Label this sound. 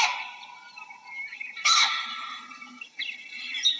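baboon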